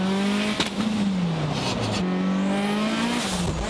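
Turbocharged four-cylinder engine of a heavily modified Mitsubishi Lancer Evolution accelerating hard, heard from inside the cabin. The engine note climbs, falls back about a second in, then climbs again and dips once more near the end, while a high whistle rises over it.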